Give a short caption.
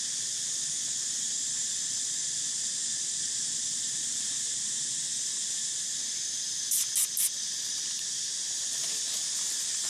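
Steady high-pitched buzzing of an insect chorus.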